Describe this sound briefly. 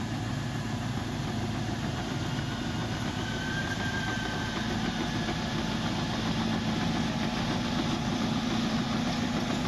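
Caterpillar D7R crawler dozer's diesel engine running steadily.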